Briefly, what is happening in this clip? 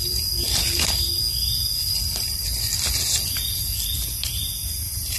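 A steady, high-pitched drone of forest insects, with sharp crackles of dry leaf litter as hands dig bolete mushrooms out of the leaves.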